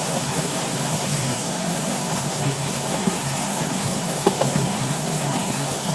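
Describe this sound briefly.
Steady rush of airflow around a DG-505 glider's cockpit and canopy during the landing approach, with a faint thin tone that wavers slowly up and down in pitch.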